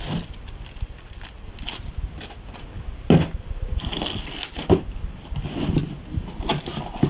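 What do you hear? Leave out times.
Cardboard shipping box being torn open by hand.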